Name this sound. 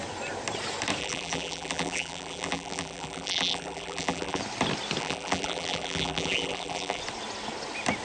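ambience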